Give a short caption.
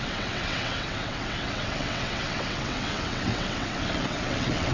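Hurricane-force wind and driving rain, a continuous rushing noise that changes abruptly in character several times.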